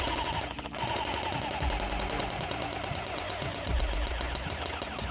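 Airsoft light machine gun firing long, rapid bursts, with a short pause about half a second in. Heavier low thuds come around one and a half and three and a half seconds in.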